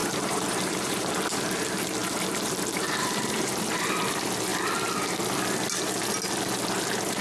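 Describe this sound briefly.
Chicken pieces simmering in garlic and oil in a frying pan, giving a steady faint sizzle.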